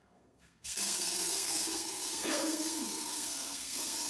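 Bathroom sink faucet running, water pouring steadily into the basin, starting suddenly about a second in. There is a short knock about halfway through.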